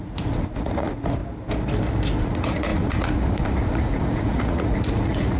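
Rose-ringed parakeet's beak and feet clicking and scratching on a hard plastic jar lid, in irregular small taps, with one sharper click near the end.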